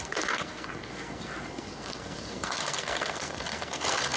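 Crinkling and rustling of dressing wrappers and gauze being gathered up by hand, starting about two and a half seconds in and growing louder near the end, with a brief sharp rustle about half a second in.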